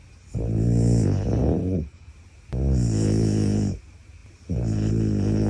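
French bulldog snoring in its sleep: three drawn-out snores of about a second and a half each, with short quiet gaps between them.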